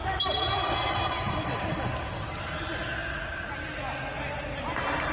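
Basketball game sounds in a gym: indistinct players' voices with a basketball bouncing on the hardwood court, two sharper thuds about half a second in and near the end.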